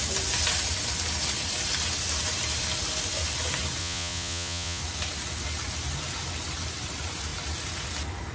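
Chopped napa cabbage hitting hot oil in a frying pan and sizzling loudly as it is stirred with a spatula; the sizzle cuts off sharply about eight seconds in.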